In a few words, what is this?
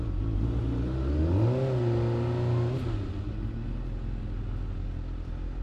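motorcycle engine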